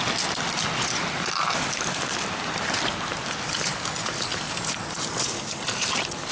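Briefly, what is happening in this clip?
Footsteps on a cobble beach: round beach stones knocking and clacking underfoot in an irregular string of sharp clicks.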